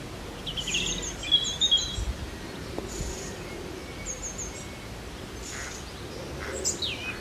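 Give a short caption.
Birds singing and calling outdoors.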